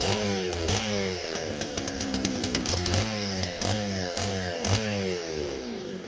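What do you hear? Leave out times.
Efco 199 100cc two-stroke chainsaw being started: a few short bursts with gaps.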